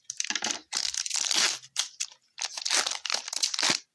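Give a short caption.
Shiny trading-card pack wrapper being torn open and crinkled by hand, in about five bursts of tearing and crackling.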